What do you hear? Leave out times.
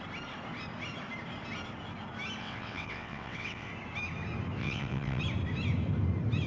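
Small birds chirping.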